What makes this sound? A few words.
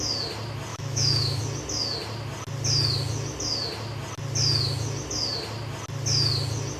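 white-eye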